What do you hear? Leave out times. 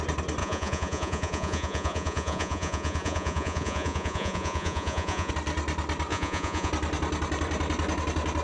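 Miniature steam traction engine driving along, its engine running with a rapid, even beat and its wheels rumbling over concrete, getting a little louder as it goes.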